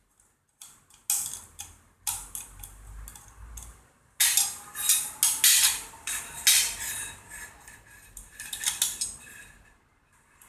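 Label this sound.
metal parts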